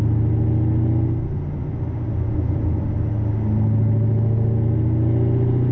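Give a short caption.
Loud 6.2-litre LT1 V8 of a 2015 Corvette C7 Stingray, cammed and fitted with headers and a muffler-less exhaust, heard from inside the cabin.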